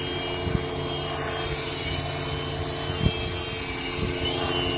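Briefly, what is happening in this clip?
A real helicopter flying overhead: a steady drone of its engine and rotor, with a high whine that wavers slightly.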